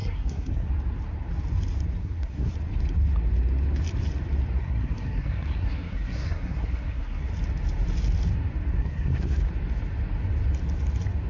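Steady low rumble of a motor vehicle in motion, heard from inside the cabin; it cuts off suddenly at the end.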